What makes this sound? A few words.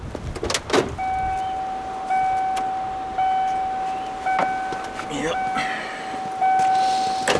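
door chime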